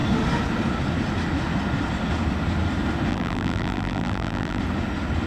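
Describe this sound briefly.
Freight train's covered hopper cars rolling past, steel wheels running over the rail.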